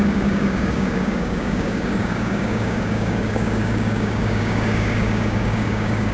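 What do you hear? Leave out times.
Toyota Land Cruiser 60 Series driving at a steady cruise, its engine and road noise heard from inside the cabin as a steady hum.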